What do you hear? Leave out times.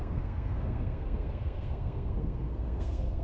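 Steady low rumble of a car driving in traffic.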